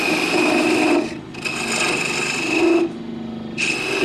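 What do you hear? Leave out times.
A bedan cutting into a spinning wood blank on a lathe, taking a sizing cut and throwing off shavings. The scraping hiss carries a steady high ring and comes in three passes.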